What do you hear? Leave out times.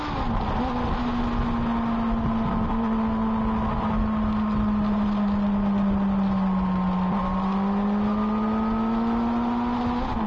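Motorcycle engine running on the road, its pitch slowly rising and falling with the throttle through the bends.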